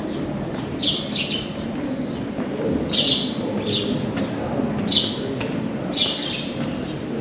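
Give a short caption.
A small bird chirping.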